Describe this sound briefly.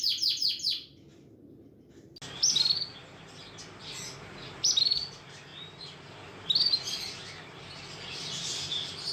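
Canary singing.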